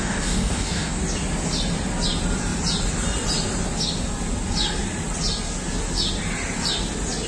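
A small bird chirping over and over, short high chirps about two a second, stopping near the end, over steady low background noise.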